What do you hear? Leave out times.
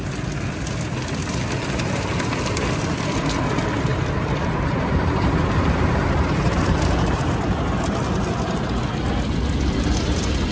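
Automatic car-wash tunnel heard from inside the car's cabin: water jets and foam spraying onto the windshield and body, a steady rushing over a low rumble.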